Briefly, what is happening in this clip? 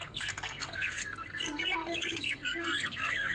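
A flock of budgerigars chattering and squawking without a break, a dense, rapid warbling of many overlapping calls.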